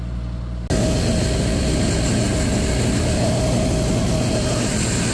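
Bobcat MT100 mini track loader's engine running, heard from the operator's position. It is loud and steady, with a constant whine on top, and cuts in abruptly about a second in after a steadier low hum.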